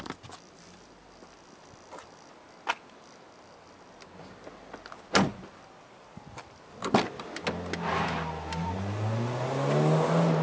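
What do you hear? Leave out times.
Paper pages and a plastic document wallet being handled and flipped, with scattered soft clicks and rustles.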